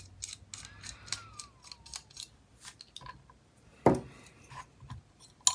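T10 Torx screws being backed out of a folding knife with a small driver: a run of faint small metallic clicks and a brief squeak that falls in pitch about a second in, then two sharper clicks near four and five and a half seconds in.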